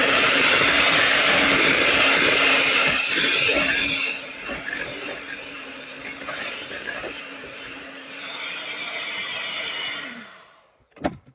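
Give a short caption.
Electric hand mixer running steadily, its beaters mixing cream cheese and salsa into a dip.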